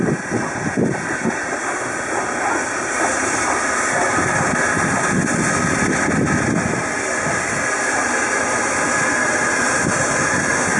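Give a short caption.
Steam locomotive No. 825, a Southern S15 4-6-0, working slowly toward the listener with a train.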